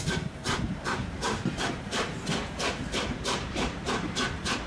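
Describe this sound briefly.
Three-cylinder exhaust of an LNER Peppercorn A1 steam locomotive, beating as it pulls a train away.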